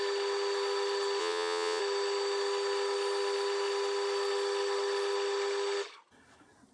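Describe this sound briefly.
Small metal lathe running with a steady high whine from its motor and gearing, a small boring tool cutting the bore of a nylon bush held in the four-jaw chuck.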